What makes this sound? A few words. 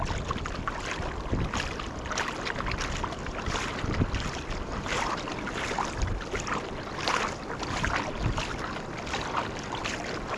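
footsteps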